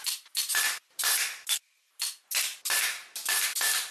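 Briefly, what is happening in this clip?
Pneumatic brad nailer firing again and again as it drives nails into thin wooden roof slats: about twenty sharp shots, some in quick pairs, with brief gaps between bursts.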